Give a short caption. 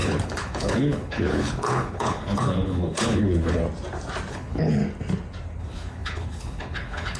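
Low talk, with scattered short clicks and rattles of a car door latch assembly and its cables being handled and fitted inside the open door.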